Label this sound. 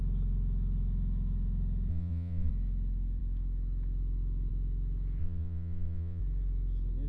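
car engine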